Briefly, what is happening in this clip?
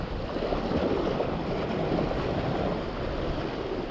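Sea waves washing against shoreline rocks, a steady rush of water that swells and eases a couple of times.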